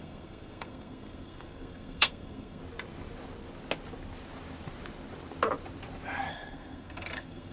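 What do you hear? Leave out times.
Handling noises: scattered clicks and knocks as an electric guitar is picked up and the player settles onto a chair.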